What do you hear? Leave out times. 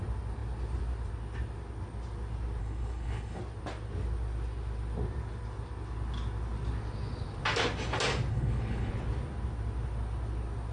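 Scattered knocks and clicks from plastic drum fittings and tools being handled.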